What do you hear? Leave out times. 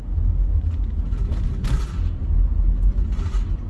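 Steady low road and engine rumble inside a moving minivan's cabin, with a few short knocks and rattles over the rough road.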